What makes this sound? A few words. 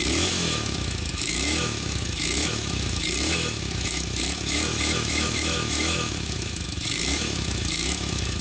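motorcycle engine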